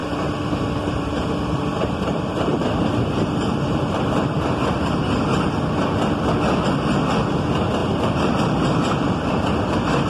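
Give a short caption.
Elevated New York City subway train running over steel elevated track and fading as it moves away.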